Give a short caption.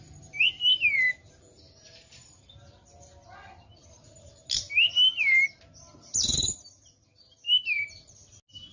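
Hill blue flycatcher (tledekan gunung) singing in short, separate phrases of high, sliding whistled notes with pauses between them. Sharp clicks or taps sound now and then among the phrases.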